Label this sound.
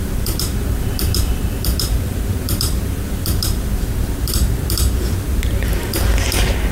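computer mouse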